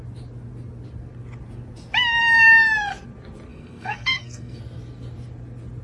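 Domestic tabby cat meowing: one long meow about two seconds in, trailing down in pitch at its end, then two short rising meows about a second later.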